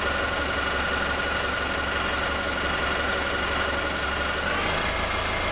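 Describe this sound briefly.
Turbocharged inboard marine diesel engine running steadily in an open engine bay.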